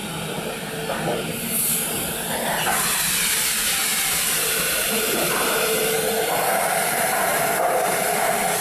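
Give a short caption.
Factory din of plastic injection moulding machines with robotic take-out arms running: a steady hiss.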